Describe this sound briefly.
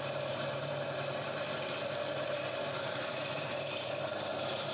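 Gryphon diamond bandsaw running at a steady pitch while its blade cuts through the stony skeleton of a Lobophyllia coral.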